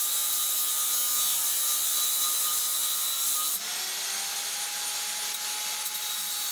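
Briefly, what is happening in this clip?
Angle grinder's cutting disc grinding through steel plate: a continuous loud, harsh grinding.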